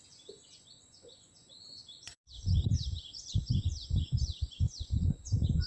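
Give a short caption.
Small songbirds singing, with many quick repeated chirps and trills.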